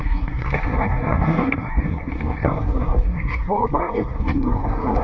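Sea water heard from a camera held under the surface: a steady, muffled churning rumble with bubbling as a swimmer kicks through the water.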